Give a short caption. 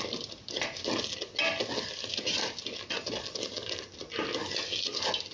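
A spoon stirring and scraping through a thick stew of split pigeon peas and egg in a metal pot, scrambling the egg into it, with irregular clicks of the spoon against the pot.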